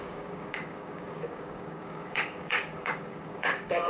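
Five short, sharp clicks over faint room tone: a single one under a second in, then four more in quick succession in the second half.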